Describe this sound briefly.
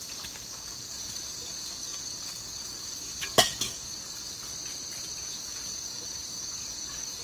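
Steady high-pitched insect chorus, like crickets chirring, with a few scattered knocks and scrapes from digging a post hole by hand and handling bamboo poles.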